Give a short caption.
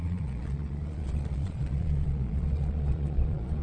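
Steady low rumble of a car driving, heard from inside the cabin.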